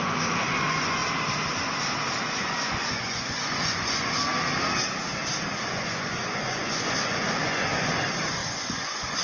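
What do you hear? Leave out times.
Wheel loader's diesel engine working.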